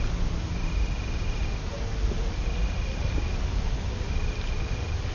Sound effects > Animals
250910 22h42 Gergueil D104 - Brame
Subject : Stag bellowing in Gergueil. Sennheiser MKE600 with stock windcover. P48, no filter. A manfroto monopod was used. Weather : Processing : Trimmed and normalised in Audacity. Notes : Electric poles were close. So there's a slight buzz :/ Other spots we tried didn't have much activity or too much wind.
Bourgogne-Franche-Comte, Hypercardioid, Tascam, countryside, bellow, Sennheiser, Single-mic-mono, France, FR-AV2, 21410, brame, stag, deer, Gergueil, Shotgun-microphone, Shotgun-mic, Cote-dOr, rural, Bourgogne, MKE-600, roar, country-side, bellowing, MKE600